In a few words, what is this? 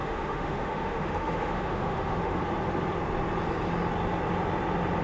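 truck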